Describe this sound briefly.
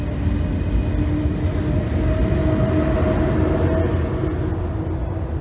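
ÖBB Railjet passenger train passing a level crossing, wheels running on the rails with a rising and falling hum.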